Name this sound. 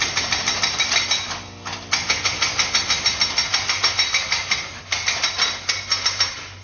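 hydraulic breaker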